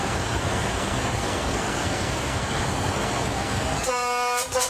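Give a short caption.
Inside the cab of a Škoda-built BDZ class 44 electric locomotive running at about 120 km/h: steady track and running noise.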